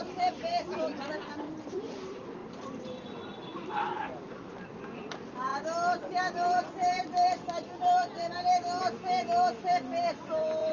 Metro Miguel Ángel de Quevedo, Coyoacán, Ciudad de México, D.F., México - Salida del Metro Miguel Ángel de Quevedo
Vendedora a la salida del Metro Miguel Ángel de Quevedo.
Ciudad de México, Distrito Federal, México, 3 June 2013